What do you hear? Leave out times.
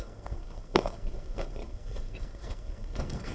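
Close-up eating sounds: a man biting into and chewing a breaded fried chicken strip.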